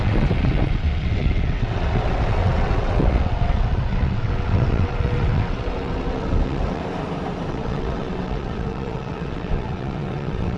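A vehicle's engine running hard as it tries to drive through soft, powdery sand and stays bogged. The heavy low rumble eases about five and a half seconds in, leaving a lighter steady running sound.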